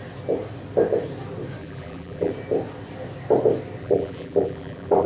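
Marker pen writing on a whiteboard: a string of short, faint strokes, one after another as each letter is drawn.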